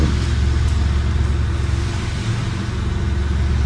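Steady low rumble of a running car engine, even throughout with no rise or fall.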